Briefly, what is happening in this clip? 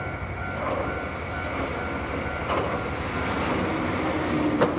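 A Hiroshima streetcar runs along its street track, its running noise growing louder. Its wheels clack sharply over rail joints several times, mostly in the later part.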